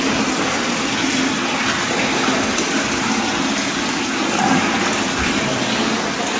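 Steady rush of running water from an indoor courtyard pool.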